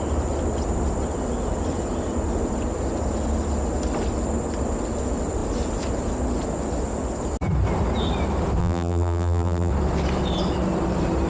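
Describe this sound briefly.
Forest ambience: a steady high insect whine over a low rumble.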